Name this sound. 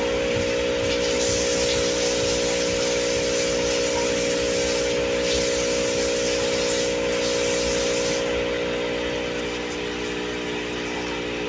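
machine hum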